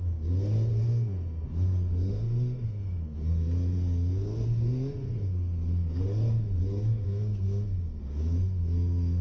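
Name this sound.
truck engine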